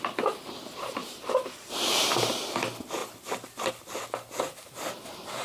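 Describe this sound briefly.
Handling and assembling a cat tree: a run of short knocks and clicks as the sisal-wrapped posts and the plush-covered board are moved and fitted.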